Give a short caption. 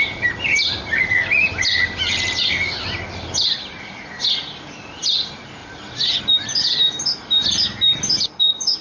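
Small garden songbirds calling.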